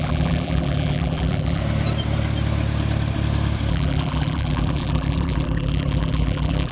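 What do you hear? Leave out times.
1979 Cessna 172N Skyhawk's four-cylinder Lycoming piston engine and propeller running at low taxi power. It grows louder as the plane taxis up close and holds loud.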